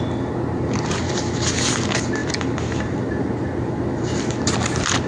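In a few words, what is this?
room noise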